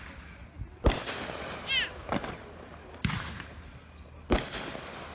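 A 200-gram consumer firework cake firing single shots: about five sharp bangs, roughly a second apart. A brief falling whistle comes about two seconds in.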